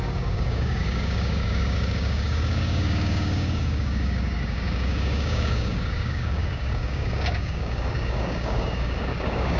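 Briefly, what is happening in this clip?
Bagger motorcycle engine pulling away from a stop.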